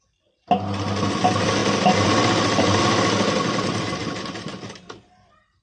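Sewing machine stitching a zip into a garment: it starts suddenly about half a second in, runs steadily for a few seconds, then slows and stops with a click near the end.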